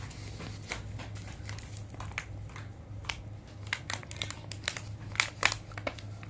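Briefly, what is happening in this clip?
Thin clear plastic food container crinkling and clicking irregularly as small fingers press and pry at its lid, trying to open it, over a steady low hum.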